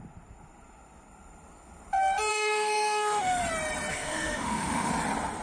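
Passing electric multiple unit passenger train sounding its horn: a loud steady horn chord starts suddenly and holds for over a second, then its pitch slides down as the train goes by, followed by the rush of the train passing at speed, fading away.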